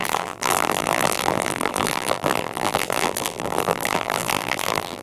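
Plastic potato-chip bag of Lay's Wavy chips crinkling and crackling as it is cut open with scissors and pulled apart by hand: a dense, irregular run of crackles.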